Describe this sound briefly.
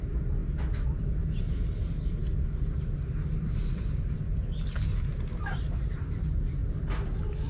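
Steady high insect chirring over a continuous low rumble.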